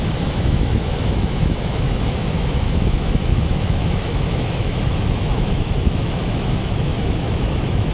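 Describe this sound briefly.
Steady rush of the Horseshoe Falls at Niagara, an even, unbroken noise of a huge volume of plunging water, heaviest in the low end. Wind buffets the microphone on top of it.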